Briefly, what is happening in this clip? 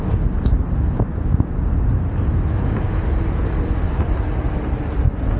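Wind buffeting the microphone of a camera riding low on a moving Onewheel Pint, over the steady rumble of its wheel rolling on pavement, with scattered small ticks from the road surface.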